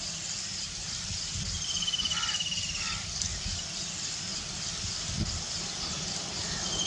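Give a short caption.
Outdoor wetland ambience: a steady high insect hiss with two short falling bird calls.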